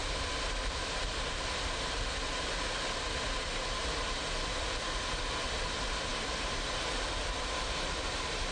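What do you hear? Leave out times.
Aircraft engine noise heard from inside an aircraft cabin in flight: a loud, steady drone with a few constant tones over it.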